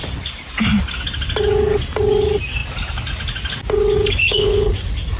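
Ringback tone of an outgoing mobile call, heard through the phone's speaker: a low double ring, two short beeps close together, sounding twice about two seconds apart while the call rings unanswered.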